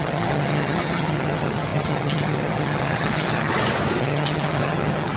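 Street traffic: motorcycle engines running as bikes pass close by, over a steady wash of road noise.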